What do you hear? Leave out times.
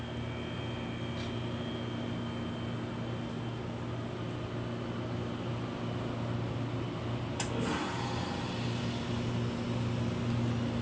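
1993 Comfort-Aire 18,000 BTU window heat pump running through its defrost cycle.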